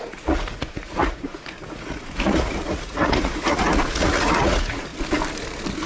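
Mountain bike rattling along a rough trail, with knocks and clatter as it goes over bumps. There is a sharp knock about half a second in, and the rattling grows busier and louder from about two and a half seconds in.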